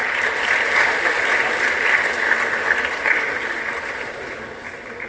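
Audience applauding, fading away gradually over a few seconds.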